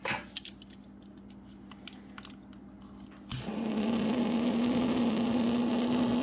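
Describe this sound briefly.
Plastic wrapping on dry fuel tablets crinkling and tearing in irregular bursts as it is unwrapped.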